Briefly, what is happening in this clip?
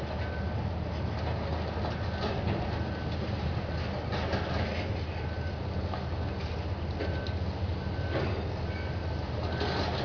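Heavy diesel demolition excavators running steadily.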